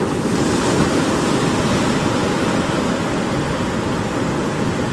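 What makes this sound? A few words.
ocean waves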